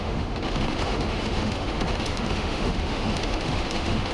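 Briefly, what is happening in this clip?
Heavy rain pouring steadily onto a wet road.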